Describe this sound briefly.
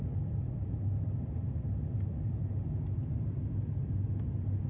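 Steady low drone of an Airbus A350-900 in flight, heard inside the cabin: engine and airflow noise during the climb after takeoff, the Rolls-Royce Trent XWB engines under power.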